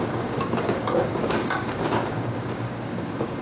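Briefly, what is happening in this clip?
Onions and whole spices sizzling in butter in an aluminium pot while a wooden spoon stirs them, with a few sharper scrapes and taps of the spoon against the pot.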